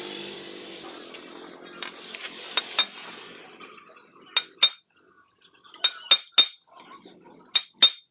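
Sharp metallic clinks and taps of a small hand tool on a steel workpiece, coming in quick clusters in the second half, with a steady hiss before them.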